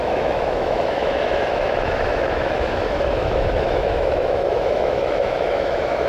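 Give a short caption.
Boeing 787's Rolls-Royce Trent 1000 turbofan engines at taxi power, a steady hum as the airliner taxis toward the runway.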